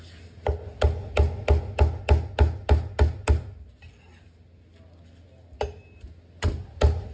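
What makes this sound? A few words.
cleaver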